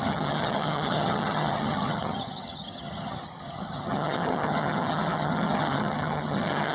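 Volcanic gas blasting out of the ground at a Kilauea eruptive fissure and burning like a blowtorch, a loud rushing hiss. It dies down for a couple of seconds around the middle and surges back about three and a half seconds in.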